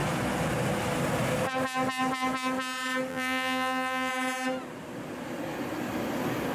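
Air horn sounding, a quick run of short toots followed by one held blast of about a second and a half that cuts off suddenly, over the steady noise of a passing tractor.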